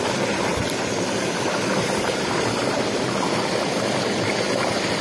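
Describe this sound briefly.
Steady rush of water running in a small rice-paddy irrigation channel.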